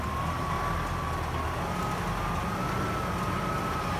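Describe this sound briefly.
Heavy earthmoving machine's diesel engine running, with a thin wavering whine over its rumble.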